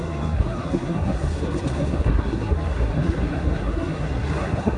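Jeep Willys driving on a paved road: steady low rumble of engine and tyres, heard from inside the cab.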